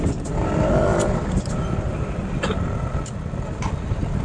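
Steady low background rumble, like road traffic, with a few sharp light clicks and taps from tools and a circuit board being handled at the bench.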